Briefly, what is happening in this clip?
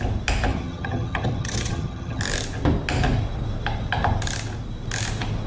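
Hand socket ratchet clicking in short, repeated bursts as it is swung back and forth, tightening the bolts on an aluminium automatic-transmission valve body.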